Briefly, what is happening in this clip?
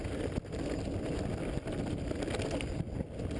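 Wind rushing over an action camera's microphone, mixed with the rattle and tyre noise of a mountain bike riding fast down a rough dirt trail. It is loud and steady, broken by frequent jolts.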